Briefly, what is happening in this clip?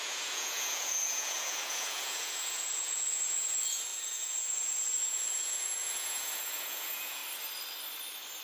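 KiHa 40-series diesel railcar train running past.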